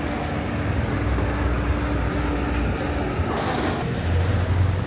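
City street traffic noise: a steady rumble of passing vehicles, louder near the end.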